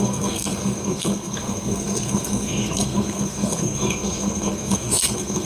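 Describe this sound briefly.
Close-miked eating by hand: wet smacking and clicking of the mouth while chewing rice and curry.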